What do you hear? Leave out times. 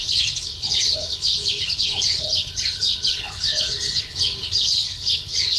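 Morning chorus of many small birds chirping without pause: a dense run of rapid high chirps, with scattered lower calls among them.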